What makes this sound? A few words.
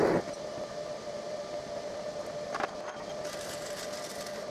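welding arc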